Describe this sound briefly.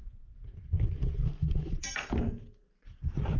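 Handling and movement noises: low thuds and bumps.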